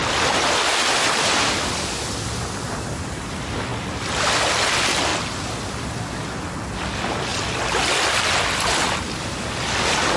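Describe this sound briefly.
Small waves lapping and washing up onto a sandy beach.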